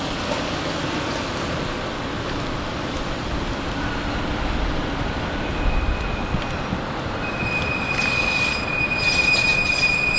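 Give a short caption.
Elevated 7 subway train running with a steady rumble.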